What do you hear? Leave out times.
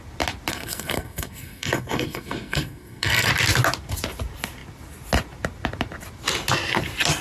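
Small plastic toy tea cups, teapot and saucers clicking and tapping as they are picked up and set down on a table, in many light irregular taps.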